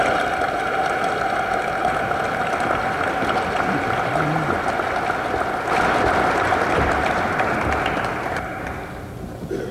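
Audience applauding steadily, swelling about five and a half seconds in and dying away near the end.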